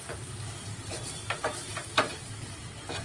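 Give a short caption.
Wooden spatula stirring and scraping a corn-and-chicken filling in a frying pan, with irregular knocks of the spatula against the pan, over a low sizzle from the low-flame pan.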